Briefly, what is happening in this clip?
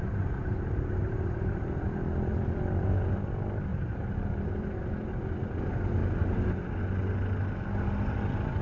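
Diesel locomotive engine running steadily with a low, even rumble.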